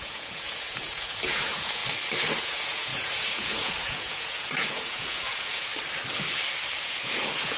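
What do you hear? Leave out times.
Chopped taro stolons (kochur loti) frying in a metal kadai with a steady sizzle as a spatula stirs them. Four sharp knocks of the spatula on the pan come through.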